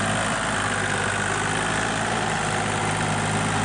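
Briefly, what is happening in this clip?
Kubota compact tractor's diesel engine running steadily while pulling a rotary tiller through a wet paddy field.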